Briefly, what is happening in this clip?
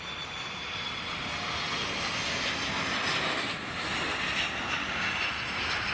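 Airbus A320-200's twin jet engines at taxi power.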